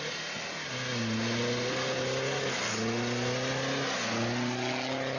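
Nissan Navara ute's engine revving hard under load in soft sand, with its wheels spinning and throwing sand. The revs climb and drop back several times, over a steady hiss.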